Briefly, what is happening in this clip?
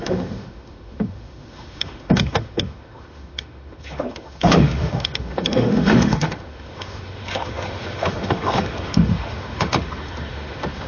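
Sounds of a canoe being poled and paddled: water swishing and splashing around the pole and paddle, with scattered sharp knocks.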